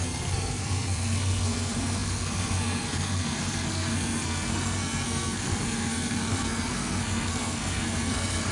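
MAN V8-900 (D2848 LE) V8 marine diesel running steadily under load with the boat at speed, heard inside the yacht's cabin as a constant low drone with a hiss over it.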